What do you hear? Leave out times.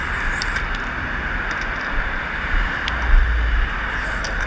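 Steady traffic noise from cars driving past on a multi-lane city road.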